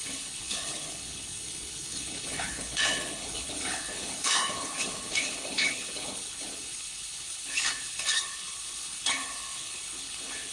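Metal spatula stirring and scraping chopped greens stems in an aluminium kadai, giving irregular clinks against the pan, each ringing briefly, over a soft sizzle of the stems frying dry on a low flame.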